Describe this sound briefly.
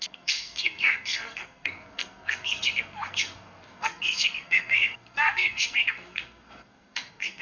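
Pet budgerigar chattering: rapid warbles, squeaks and squawks in bursts, broken by short pauses.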